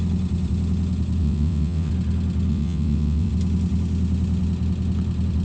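Vegantune-built Lotus twin-cam four-cylinder engine with twin side-draft Weber carburettors, idling steadily and warm, heard from the driver's seat.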